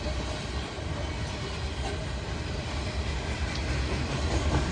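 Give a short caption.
Freight train of coal hopper cars rolling past.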